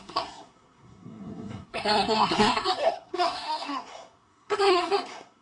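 Baby laughing in several breathy bursts, with high squealing giggles about three and a half seconds in and again near the end.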